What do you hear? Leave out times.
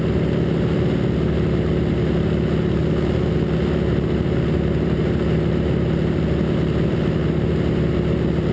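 Harvard II's Pratt & Whitney R-1340 Wasp nine-cylinder radial engine running steadily in flight, heard from inside the cockpit.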